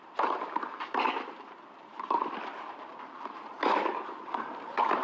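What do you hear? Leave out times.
Tennis rally on a clay court.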